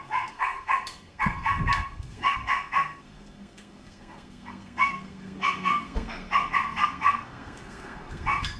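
A dog barking in quick runs of short yaps, several a second, with brief pauses between runs.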